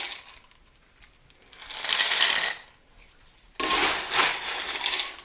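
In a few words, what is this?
clay pebbles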